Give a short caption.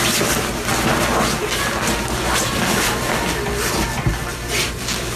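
Standard poodle rolling and wriggling against pillows on a bed: irregular soft rustling and scuffing of fabric.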